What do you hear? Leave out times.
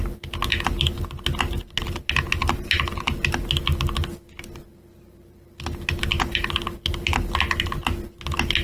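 Continuous typing on a custom 60% mechanical keyboard in a wooden case, fitted with lubed Gateron Yellow linear switches and PBT Cherry-profile keycaps: a dense stream of rapid keystrokes.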